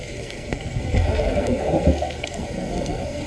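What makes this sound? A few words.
air bubbles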